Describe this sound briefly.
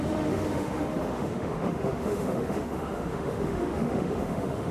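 Air-conditioned EMU suburban local train, AC rake 7004, running close past as it departs: a loud, steady rush of steel wheels on rail from the passing coaches.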